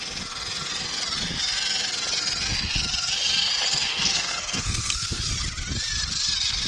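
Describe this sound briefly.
Electric motor and gearbox of a 1/16-scale WPL RC crawler truck whining as it creeps over rocks, the pitch wavering with the throttle.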